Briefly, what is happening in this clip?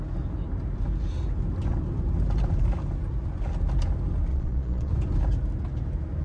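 Steady low rumble of a car's road and engine noise heard from inside the cabin while driving.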